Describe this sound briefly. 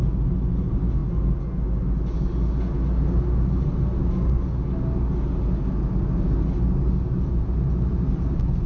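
Steady low road and engine rumble heard inside a moving car's cabin.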